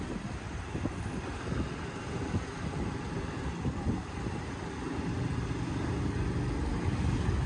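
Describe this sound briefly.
City street traffic of cars and scooters heard from a moving bicycle, with wind rushing over the microphone.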